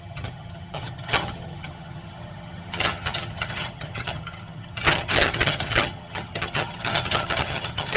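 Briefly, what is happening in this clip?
Takeuchi TB135 mini excavator's diesel engine running steadily.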